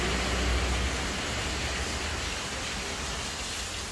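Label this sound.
rumble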